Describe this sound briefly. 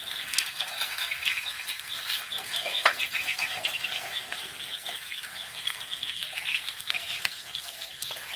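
A flock of Muscovy ducklings peeping continuously, many high, thin calls overlapping.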